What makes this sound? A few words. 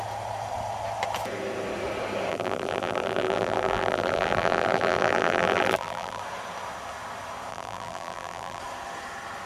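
vehicle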